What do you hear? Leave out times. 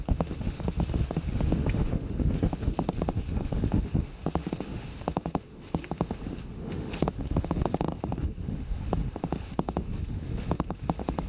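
Mountain bike descending a dirt trail at speed: wind buffeting the microphone, tyres rolling over dirt and the bike rattling with many small knocks over bumps.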